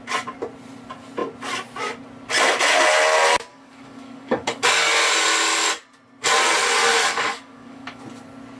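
Cordless power driver driving screws into wooden studs: three runs of about a second each, the motor whining as each screw bites into the wood, after a few light clicks of handling.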